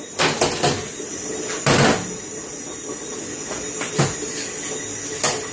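A few knocks and clunks of kitchenware being moved on a metal counter. The loudest, about two seconds in, is a glass bowl of avocado halves being set down.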